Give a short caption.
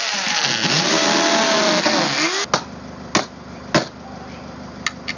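Cordless drill boring through a cloth-covered plywood shield.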